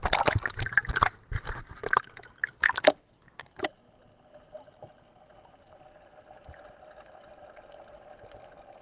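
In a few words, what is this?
water splashing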